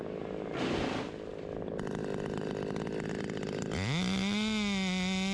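Husqvarna top-handle chainsaw ticking over, then throttled up sharply about three and a half seconds in and held at a steady, high full-throttle whine.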